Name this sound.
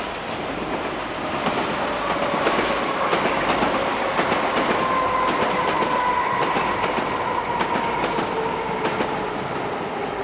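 train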